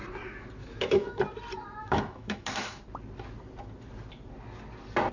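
Irregular sharp knocks and clicks of handled objects: a quick cluster between about a half and two and a half seconds in and one loud knock near the end, with faint voice-like sounds in between.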